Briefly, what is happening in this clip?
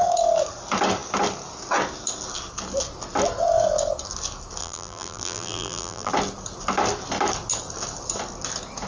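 A metal spoon scraping and knocking against a nonstick frying pan as flour is stirred into hot milk to make a thick dough, in two clusters of knocks.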